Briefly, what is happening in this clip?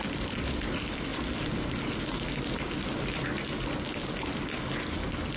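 Steady rain falling, with many separate drop impacts heard close by over the continuous wash. No thunder stands out.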